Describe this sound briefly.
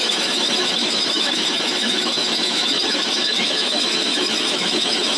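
Snack pellet extruder and cutter line running: a loud, steady mechanical noise with a constant high whine over a fast, dense rattle.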